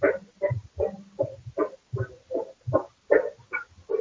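Footfalls of a person jogging in place on a hard floor: faint, even thumps at about two and a half steps a second.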